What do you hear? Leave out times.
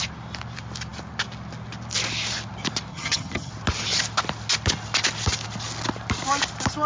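Basketball dribbled on a concrete court: a long run of sharp, irregular bounces, with shoe scuffs and footsteps.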